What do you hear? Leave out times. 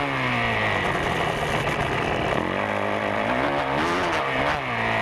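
2011 Yamaha YZ450F's single-cylinder four-stroke engine under race load, its pitch climbing and dropping again and again as the throttle is opened and rolled off through the turns.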